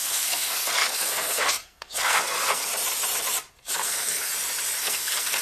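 Aerosol cleaner spray can hissing in three long blasts, cut by two short pauses about one and a half and three and a half seconds in, as oily grime is sprayed off a small engine.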